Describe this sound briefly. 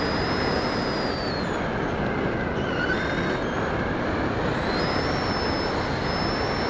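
Electric motor and pusher propeller of a radio-controlled model plane in flight, heard from a camera on the airframe.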